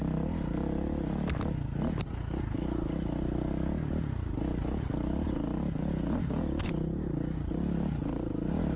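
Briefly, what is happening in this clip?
Enduro dirt bike engine running on the trail, its revs rising and falling with the throttle.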